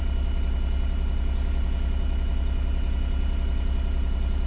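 John Deere excavator's diesel engine running steadily at an even speed, heard from inside the cab as a constant deep drone.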